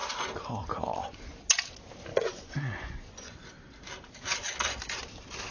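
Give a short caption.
A tool scraping rapidly against the rusty steel chassis rail of a Land Rover Discovery 2, working off loose surface rust and flaking paint.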